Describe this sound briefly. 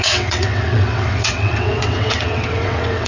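Thin protective plastic film being peeled off a laptop battery, giving a few sharp crinkles and crackles.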